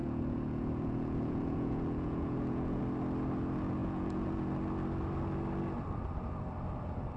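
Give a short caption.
Keeway Benda V-Cruise (BD300) V-twin motorcycle engine and exhaust running hard.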